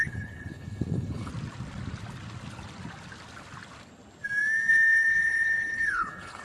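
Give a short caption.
Snakehead-fish lure whistling.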